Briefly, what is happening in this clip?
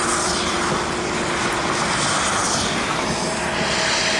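Vehicle driving on a rain-soaked road: a steady hiss of tyres and spray with a low engine hum.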